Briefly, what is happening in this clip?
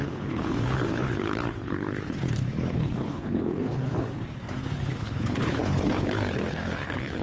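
Motocross bikes racing on a dirt track, their engines revving hard and rising and falling in pitch as they accelerate and shift through the corners and jumps.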